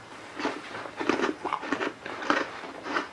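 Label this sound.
chewing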